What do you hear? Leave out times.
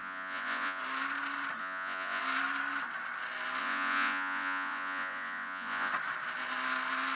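Abarth Punto S2000 rally car's 2.0-litre four-cylinder engine, heard from inside the cabin, revving hard and climbing through the gears.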